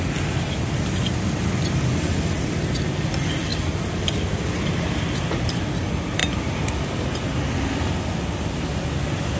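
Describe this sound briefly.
Steady rumble of passing road traffic, with scattered light clicks and chinks of a metal knife and fork cutting siomay against a ceramic plate.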